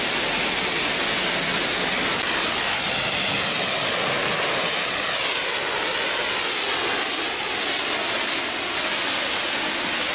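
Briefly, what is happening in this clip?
Pressure-washer spray hissing steadily against the aluminium side of a box trailer, its tone shifting as the wand sweeps along the panels.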